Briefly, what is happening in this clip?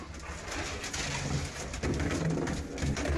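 Two chow chows crowding into a small elevator car.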